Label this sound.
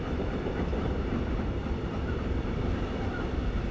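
train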